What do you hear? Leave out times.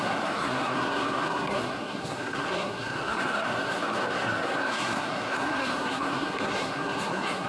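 Forklift engine running steadily while the forklift carries a pallet load of boxes and positions it at the back of a container truck.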